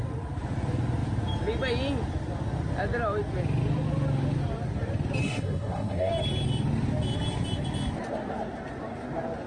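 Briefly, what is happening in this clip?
Busy street-market ambience: a steady rumble of traffic under scattered passing voices.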